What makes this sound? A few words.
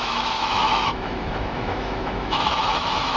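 hand file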